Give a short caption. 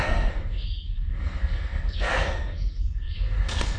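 A man panting hard, out of breath from a long hot uphill climb.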